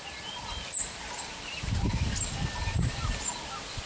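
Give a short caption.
Birds chirping.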